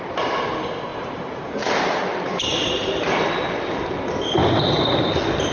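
Badminton rally in a sports hall: several sharp racket strikes on the shuttlecock, roughly a second apart and echoing, with short high squeaks of court shoes on the floor.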